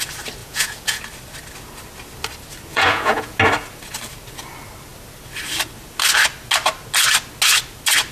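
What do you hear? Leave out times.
A deck of thin, bendy tarot cards being shuffled. A riffle with a dense run of clicks leads into a loud fluttering cascade as the cards fall back together.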